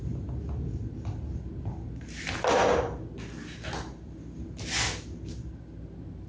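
Handling sounds on a wooden drafting board. About two and a half seconds in there is a sharp swish ending in a knock as a tool is set down. About four and a half seconds in comes a softer rustle of paper.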